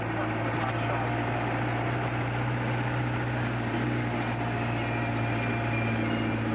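Vehicle engine running at a steady low drone in slow traffic, heard from inside the cabin, with faint voices under it.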